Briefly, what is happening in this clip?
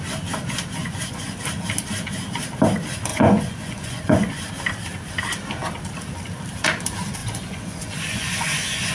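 Wooden rolling pin on a wooden board as flatbread dough is rolled and patted out.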